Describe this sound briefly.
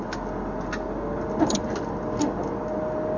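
Cabin noise of a 2005 Audi A4 moving slowly, heard from inside the car: a steady engine and road rumble with a held hum. A handful of short, sharp clicks come at irregular moments.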